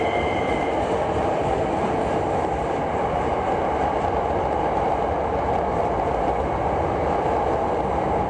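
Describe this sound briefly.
A Hankyu electric train pulling away close alongside a station platform.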